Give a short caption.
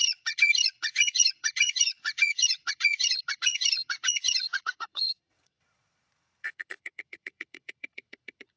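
Grey francolin calling.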